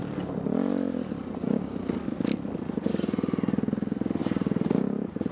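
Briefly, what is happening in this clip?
Dirt bike engine running and revving up and down while riding, with clatter and knocks as the bike bounces over rough ground.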